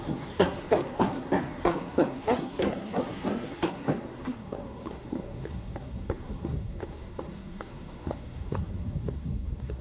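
Running footsteps on stone, about three steps a second, loud at first and then fading away over the second half. A low hum sits underneath.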